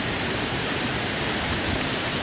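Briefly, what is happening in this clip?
Small waterfall spilling over mossy rock ledges, heard close: a steady, even rush of falling water.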